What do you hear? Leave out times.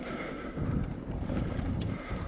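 Mountain bike riding down a dirt bike-park trail.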